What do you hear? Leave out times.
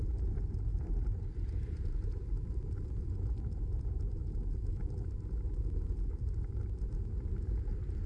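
Steady low wind rumble buffeting the microphone of a bike-mounted camera while cycling, mixed with tyre and road noise.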